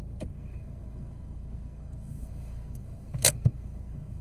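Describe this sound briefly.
Steady low engine and road rumble heard from inside a moving vehicle.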